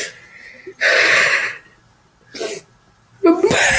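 Short breathy, gasp-like bursts of voice with quiet gaps between them, then near the end a loud yell that holds one long note, slowly falling in pitch.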